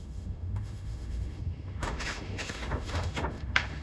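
A fingertip rubbing on the paper page of a picture book, faint swishing strokes that begin about halfway through, with a single sharp tick near the end.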